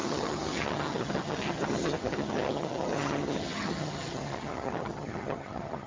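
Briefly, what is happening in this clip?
Wind buffeting the microphone of a camera on an electric scooter riding along a city street, a steady rough rush, sped up, with road and traffic noise beneath.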